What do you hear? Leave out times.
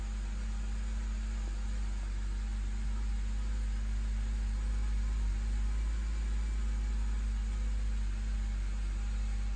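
Steady low rumble and hum inside the car's cabin, unchanging throughout.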